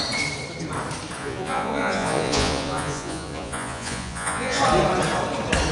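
Table tennis rally: the celluloid-type ball clicking off rubber-faced rackets and bouncing on the table in sharp, irregular ticks, with people talking in the background.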